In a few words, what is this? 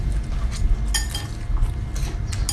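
cutlery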